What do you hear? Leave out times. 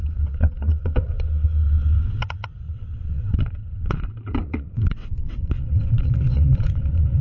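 Muffled low rumble of a bicycle ride heard through a sealed waterproof camera housing, which blocks most sound but passes road vibration and wind buffeting.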